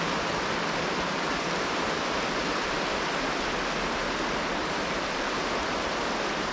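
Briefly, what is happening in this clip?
Steady, even rushing noise of rain and river water.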